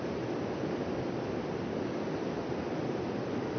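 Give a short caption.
Steady, even rushing of moving water, with no distinct sounds standing out.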